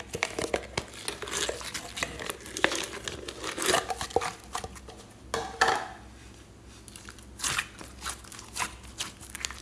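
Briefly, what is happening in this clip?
Store-bought green slime being pulled from its plastic tub and squeezed by hand, giving sticky crackling, clicking and popping.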